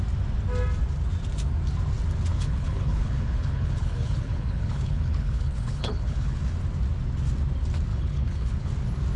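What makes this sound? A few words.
meat cleaver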